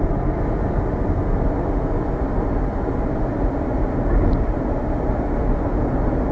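Steady road and engine noise inside a car's cabin while it drives at highway speed.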